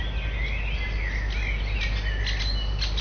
Beselich Niedertiefenbach, Ton - spring evening ambience
pond in forest, place revisited on a warm spring evening
(Sony PCM D50, DPA4060)